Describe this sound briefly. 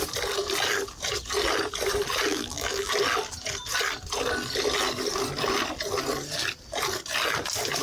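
Cow being milked by hand into a metal pail: quick repeated squirts of milk hitting the pail.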